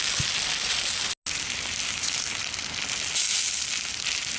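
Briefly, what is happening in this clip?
Fish roe sizzling on a hot rock, a steady crackling hiss.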